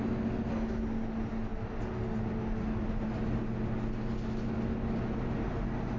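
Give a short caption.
Interior sound of a 2018 Nova Bus LFS natural gas bus driving along: its Cummins ISL-G engine and ZF EcoLife automatic transmission running under way, a steady drone with road noise from the tyres.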